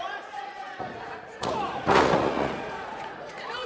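Two hits in a wrestling ring about half a second apart, the second much louder and echoing briefly in the hall, over shouting voices.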